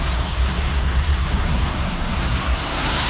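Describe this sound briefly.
Car driving through a flooded street.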